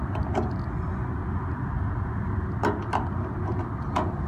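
Original metal gas cap of a 1973 Toyota Hilux being twisted by hand in its filler neck, giving short sharp clicks and scrapes: two near the start, two around three seconds in, and more near the end, over a steady low background rumble.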